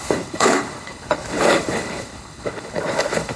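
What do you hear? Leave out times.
Handling noise.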